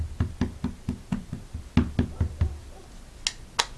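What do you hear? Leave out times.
Ink pad tapped again and again onto a rubber stamp on a clear acrylic block.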